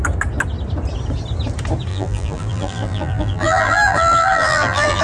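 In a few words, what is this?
chicken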